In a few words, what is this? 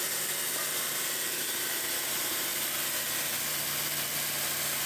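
car engine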